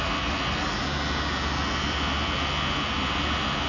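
Steady hum of a pen-style rotary tattoo machine running continuously while its needle cartridge packs red ink into skin.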